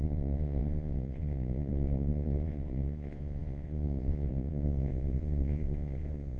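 Skate wheels rolling over a brick-paver sidewalk: a steady rough rumble with a rapid clatter from the paver joints, with wind buffeting the microphone.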